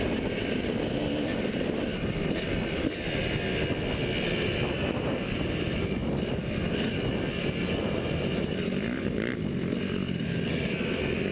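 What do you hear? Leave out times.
Dirt bike engine revving hard and shifting up through the gears.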